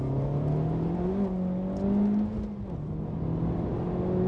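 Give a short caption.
Honda Civic Type R FK8's 2.0-litre turbocharged four-cylinder engine, heard from inside the cabin under hard acceleration.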